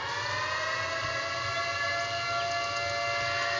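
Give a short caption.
Civil defense siren winding up.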